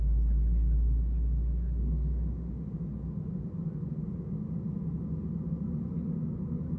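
Airbus A320 cabin noise while taxiing: the CFM56-5A3 engines at idle give a steady hum over a low rumble. The deepest part of the rumble fades about two and a half seconds in.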